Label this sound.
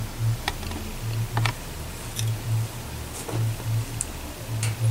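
model airplane handling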